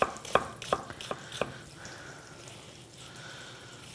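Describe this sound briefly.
Chef's knife finely dicing an onion on an end-grain wooden chopping board.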